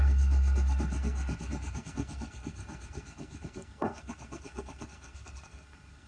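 Graphite stick scratching quickly back and forth on drawing paper, hatching in dark tone with about five or six strokes a second. The strokes grow fainter and stop about four seconds in, where there is one sharp click.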